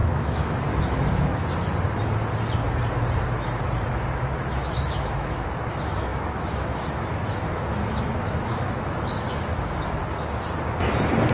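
Outdoor ambience: a steady low rumble with scattered faint bird chirps.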